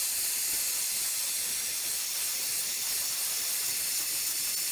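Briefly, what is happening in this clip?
MAPP gas hand torch burning with a steady hiss as it heats a bare cast-iron small-block Chevy engine block.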